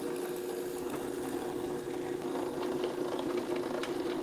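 Drill press running with its bit boring into the end grain of a large wooden dowel blank: a steady motor hum with the hiss of cutting, and a few faint ticks toward the end.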